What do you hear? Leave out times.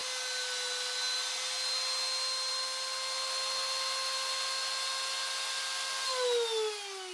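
Bosch PMR500 trim router mounted in a router table, running at high speed with a steady whine while a bearing-guided bit trims a plastic pickguard.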